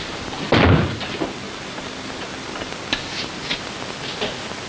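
A door slamming shut once, about a second in, with a short heavy thud. A few faint light clicks follow.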